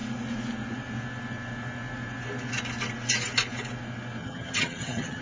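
Steady low machine hum in a boat's engine compartment, with a few short clicks and knocks from the dipstick and engine parts being handled while the oil is checked, the loudest about three seconds in and again near five seconds.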